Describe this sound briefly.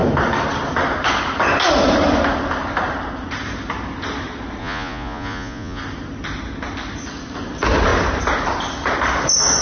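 Table tennis rally: a plastic ball clicking back and forth off rubber bats and the table top in quick, even strokes.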